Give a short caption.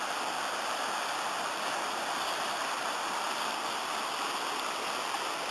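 The Afon Artro in spate after heavy rain, a steady rush of fast-flowing river water.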